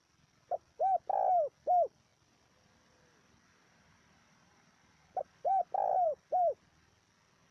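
Spotted dove cooing: two phrases about four and a half seconds apart, each a short note followed by three arched coos, the third note the longest and loudest.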